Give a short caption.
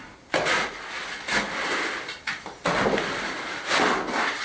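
Shovel scraping and turning a gritty limecrete mix in a metal wheelbarrow: a run of rasping strokes, with a sharp knock of the blade against the barrow now and then.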